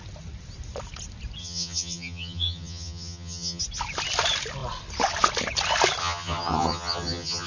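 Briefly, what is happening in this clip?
Hands splashing and sloshing through shallow muddy water, in irregular bursts of splashing and dripping as they grope in the mud.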